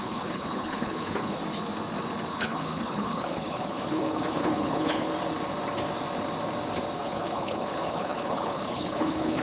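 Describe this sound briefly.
Paper napkin production machine running steadily.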